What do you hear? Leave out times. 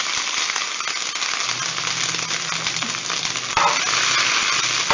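Rehydrated, squeezed-out soy granules sizzling in hot oil in a frying pan as they are tipped in and stirred with a spatula: a steady dense sizzle with fine crackling.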